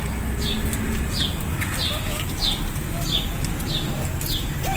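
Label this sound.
bird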